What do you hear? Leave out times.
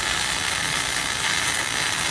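MIG welding arc crackling steadily as the wire feeds into a fillet weld.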